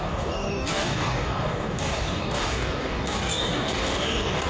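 Badminton rally: a few sharp racket strikes on the shuttlecock in the second half, and sneakers squeaking briefly on the wooden court floor, over the echoing background noise of a large sports hall.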